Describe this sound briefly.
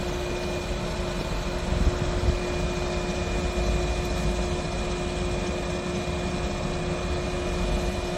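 Steady hum of standing electric trains' equipment, with a few constant tones over a low, uneven rumble.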